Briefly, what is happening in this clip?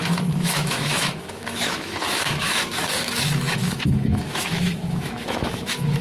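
Tailor's scissors snipping through folded newspaper, with the paper crinkling as it is handled.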